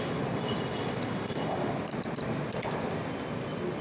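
Typing on a computer keyboard: a run of key clicks, sparse at first and coming faster from about one and a half seconds in, then thinning out near the end.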